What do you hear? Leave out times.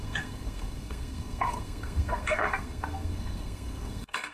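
A handful of faint clicks and taps as the plugs of connecting leads are pushed into the sockets of an electron diffraction tube's holder and the leads are handled.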